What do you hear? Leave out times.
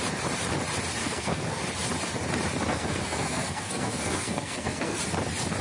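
Passenger train running at speed, heard from an open coach window: a steady loud rush of wheels on rail and running gear with wind buffeting the microphone.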